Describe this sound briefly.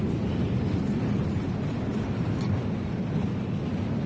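Superbob ride's train of bob cars running at speed around the track: a loud, steady rumble of wheels on the rails.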